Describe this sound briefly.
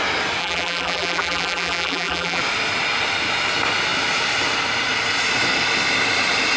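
Steam locomotive blowing steam from its open cylinder drain cocks as it moves slowly off shed.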